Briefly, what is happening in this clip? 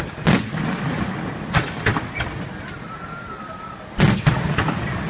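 Aerial fireworks shells bursting overhead.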